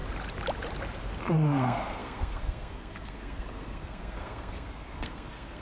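A landing net lifting a fish out of pond water with a short splash about one and a half seconds in, together with a brief grunt that falls in pitch. A cricket keeps up a steady high chirring throughout, with a few light knocks.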